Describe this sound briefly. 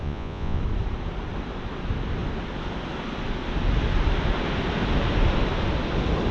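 Sea waves breaking and washing up a shingle beach: a steady rushing surf that rises and eases a little.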